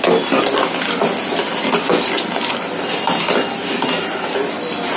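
Steel spoon stirring milk and rice in a steel pot, clinking and scraping against the pot in irregular knocks as coarse sugar is mixed in.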